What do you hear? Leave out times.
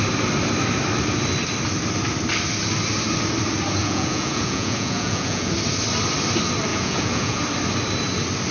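Steady running noise of industrial textile machinery, fabric rollers and flatbed printing machines, with a faint high whine that comes and goes.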